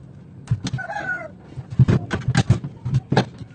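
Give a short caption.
Clicks and knocks of ribbon cables, connectors and tools being handled on an opened DVD player's stamped-steel chassis.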